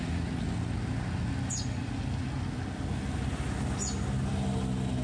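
Isuzu Giga truck's diesel engine running with a steady low drone, dipping slightly about two and a half seconds in and picking up again near the end. Two brief high chirps, about one and a half and three and a half seconds in.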